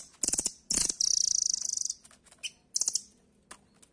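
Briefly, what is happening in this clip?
Caged rambatan doraemon (blue nuthatch) giving short, sharp, high-pitched calls, singly and in quick rapid runs, mixed with sharp clicks and taps as it hops and pecks on the cage perch.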